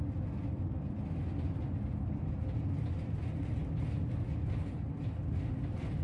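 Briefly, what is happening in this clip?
Steady low rumble of a moving road vehicle heard from inside the cabin: engine and road noise with no breaks.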